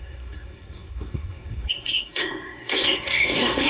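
A metal spatula knocks twice against a steel karahi, a little over halfway in, each hit ringing briefly; scraping and stirring follow.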